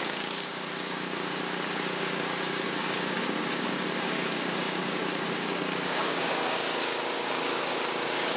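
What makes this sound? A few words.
engine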